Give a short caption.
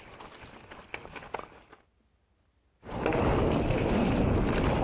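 Mountain bike riding fast down a dirt forest trail.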